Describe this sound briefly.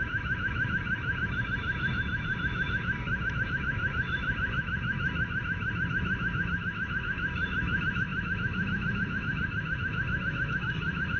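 Railway level-crossing warning bell ringing rapidly and without a break, the signal that a train is approaching the crossing. A low steady rumble lies underneath.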